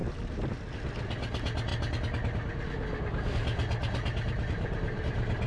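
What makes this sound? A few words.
boat engine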